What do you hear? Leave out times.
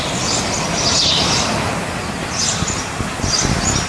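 Small birds chirping busily over a steady wash of outdoor background noise.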